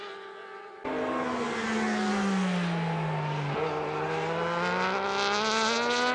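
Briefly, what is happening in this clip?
Racing sportbike engine at full race pace.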